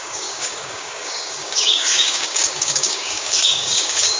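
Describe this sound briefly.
Plastic chocolate wrapper, a Cadbury Dairy Milk Lolly packet, crinkling as hands handle it.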